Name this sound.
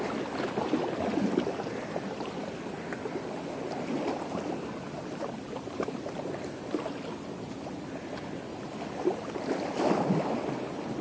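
waves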